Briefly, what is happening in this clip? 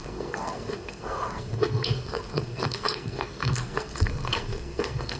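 Close-miked chewing of a mouthful of rice and egusi soup, with many scattered sharp clicks throughout.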